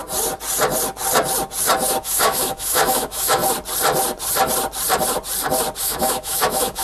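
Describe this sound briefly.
Hand saw ripping a rough softwood plank lengthwise.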